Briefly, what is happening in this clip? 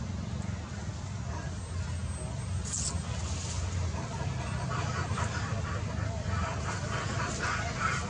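A steady low rumble.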